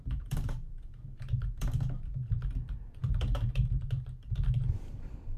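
Typing on a computer keyboard: a quick, irregular run of key clicks over dull thuds, with one louder click near the end.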